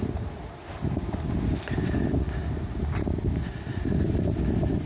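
Wind buffeting the microphone outdoors: an uneven, fluttering low rumble.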